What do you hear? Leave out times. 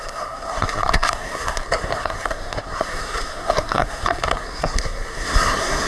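Sea water sloshing and splashing around a handheld camera held at the surface in the surf, with many sharp knocks and bumps as water hits the microphone.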